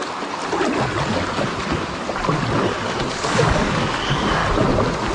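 River water rushing and splashing around a kayak as it drifts down into a shallow riffle, getting louder as the kayak moves into the faster water.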